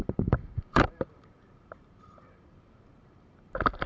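A series of sharp clicks and knocks, several quick ones at the start, the loudest about a second in, then a quick cluster near the end.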